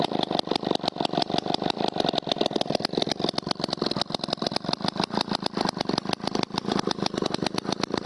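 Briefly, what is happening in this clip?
Jobu D94 Tiger chainsaw's 93 cc single-cylinder two-stroke engine idling steadily with a rapid, even firing beat.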